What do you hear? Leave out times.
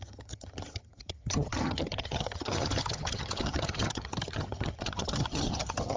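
Plastic foil blind-bag wrapper being crinkled and torn open by hand, in irregular crackling spells.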